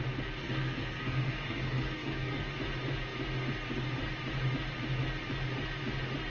Rotating tank turret planetary electric motor
KitchenAid blender motor sound pitched down to resemble a bigger motor used for rotating bigger things. Cut to suit looping in a game.
electric, motor, tank, turret